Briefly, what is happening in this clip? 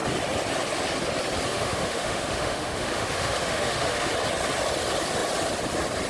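Sea surf breaking and washing up a sandy beach in a steady, swelling rush, with wind buffeting the microphone.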